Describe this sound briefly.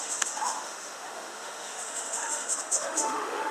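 Hummingbird giving two rapid trains of thin, very high chips.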